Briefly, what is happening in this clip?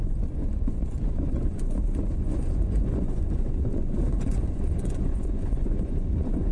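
Car driving on the road: a steady low rumble of engine and tyre noise.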